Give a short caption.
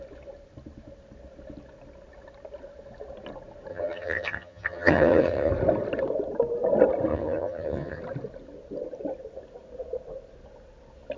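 Waterproof camera housing pulled through seawater on a fishing line: muffled underwater rushing and gurgling that swells in surges, over a faint steady hum.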